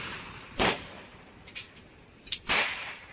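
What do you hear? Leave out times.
Small Diwali firecrackers going off on the ground as a few sharp, spaced-out bangs.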